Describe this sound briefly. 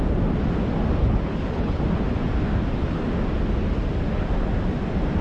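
Steady rushing of wind and water, with wind buffeting the microphone and a heavy low rumble.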